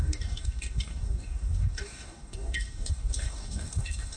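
Water trickling and dripping, with many short high plinks scattered over a steady low rumble.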